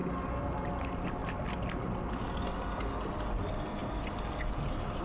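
Steady shoreline ambience of wind on the microphone and gently lapping sea water, with a few faint clicks about one and a half seconds in.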